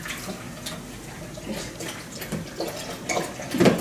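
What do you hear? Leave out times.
Scattered light clicks and taps of kitchen utensils and dishes as a börek filling is prepared.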